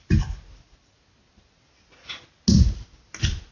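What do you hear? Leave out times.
Irregular short knocks and thuds as a plastic Play-Doh tub is pressed down onto flattened modelling dough on a hard table.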